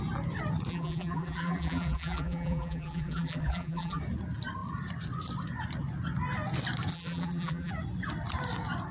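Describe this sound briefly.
Several young rabbits nibbling feed among dry straw: many small clicks and rustles. Clucking is heard in the background over a low steady hum.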